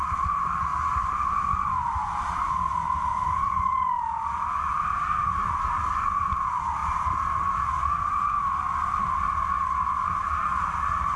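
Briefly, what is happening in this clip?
Wind buffeting a camera on a kite's flying lines, with a steady whistling tone that wavers slowly in pitch as the taut kite line hums in the wind.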